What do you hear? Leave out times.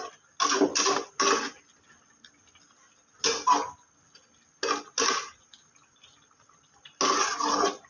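Metal slotted spatula scraping and knocking against a metal wok while stirring chicken in a thick coconut-milk sauce: about a dozen separate, irregular strokes with short pauses between.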